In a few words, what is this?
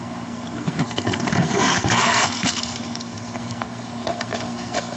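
packaging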